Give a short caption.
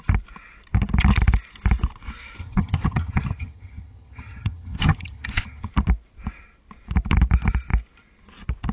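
Ice tools and crampons striking into a steep ice wall.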